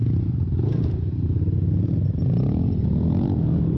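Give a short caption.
Motorcycle engine running under way at a fairly steady speed, its note wavering slightly up and down, over continuous road noise.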